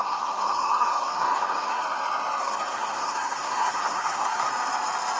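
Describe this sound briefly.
Sound decoder in a model Irish 181 class diesel locomotive playing its diesel engine sound through a small speaker, the engine note gliding slowly down in pitch.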